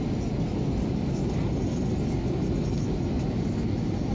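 Cabin noise inside an Airbus A321-211 airliner in flight on its landing approach: a steady, loud, low rush of airflow and the CFM56 turbofan engines heard through the fuselage.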